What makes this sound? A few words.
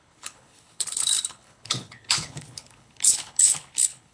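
ratchet wrench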